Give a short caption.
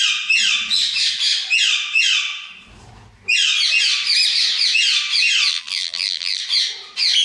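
Rose-ringed parakeets calling inside a nest box.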